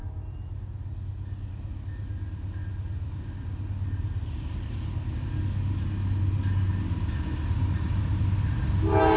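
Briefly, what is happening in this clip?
Two GE Dash 9-44CW diesel locomotives leading a freight train, their low rumble growing steadily louder as they approach.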